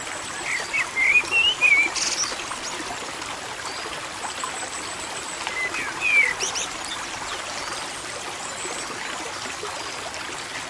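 Steady trickle and splash of running water, with a songbird's short warbling calls twice, about a second in and again about six seconds in.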